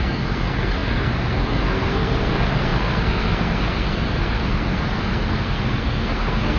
昌隆公園, Civic Boulevard - In the entrance to the park
In the entrance to the park, Traffic Sound, Facing the road
Taipei City, Taiwan, 27 June